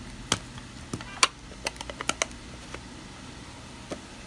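A speed cube and its clear plastic display box being handled: a quick run of sharp plastic clicks and taps as the cube is pulled out of the box and set down, mostly in the first half, with one more tap near the end.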